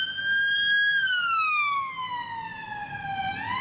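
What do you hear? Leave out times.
British police car siren sounding its wail: one tone slowly rising and falling, about one and a half cycles.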